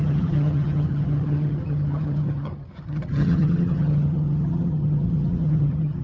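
1974 Jeep Cherokee's carbureted engine running steadily as it drives up a dirt trail, dipping briefly about two and a half seconds in before picking up again.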